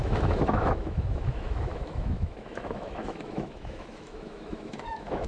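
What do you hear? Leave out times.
Mountain bike rolling along a dirt trail, with wind buffeting the camera microphone and tyre rumble.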